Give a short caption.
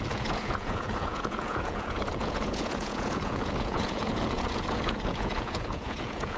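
Mountain bike ridden along a forest trail: tyres rolling over rough ground, with occasional knocks and rattles from the bike, and wind buffeting the microphone.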